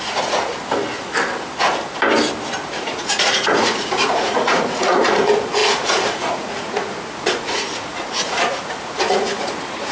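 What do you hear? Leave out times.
Steel closing panel being slid and pressed into place by hand against the Classic Mini's sheet-metal body, metal scraping and knocking on metal in irregular strokes.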